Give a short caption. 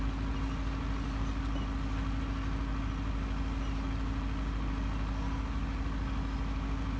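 An engine idling steadily, a constant low drone that doesn't change.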